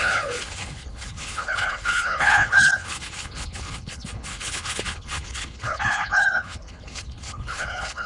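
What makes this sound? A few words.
chicken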